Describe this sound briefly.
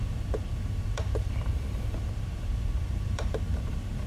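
Sharp clicks of the buttons on a RadioMaster TX16S radio transmitter being pressed while menus are navigated, coming at irregular intervals and often in quick pairs, over a steady low hum.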